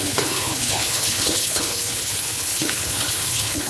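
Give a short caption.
Onion and garlic sizzling in hot cooking oil in a pan, stirred with a spatula that gives scattered clicks and scrapes against the pan.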